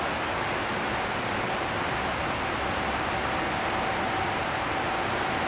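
Steady rushing air noise from the ventilation blowers that keep an air-supported dome inflated, with a faint steady whine coming in about a second in.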